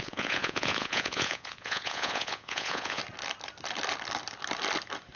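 Hands rummaging through a tackle box: soft-plastic lure packets crinkling, with many small clicks and clatters of lures and plastic trays.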